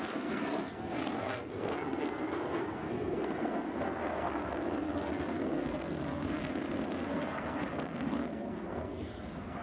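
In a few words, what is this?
jet aircraft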